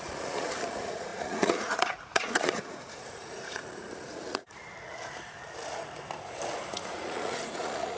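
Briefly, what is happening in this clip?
Skateboard wheels rolling on concrete.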